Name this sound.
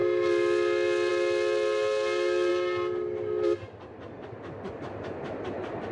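steam locomotive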